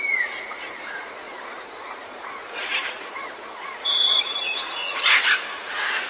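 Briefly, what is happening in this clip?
Nature ambience of assorted small birds chirping and calling over a steady hiss.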